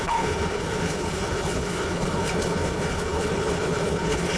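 Egg frying on a hot flat-top griddle: a steady sizzle. There is a single sharp tap a moment after the start.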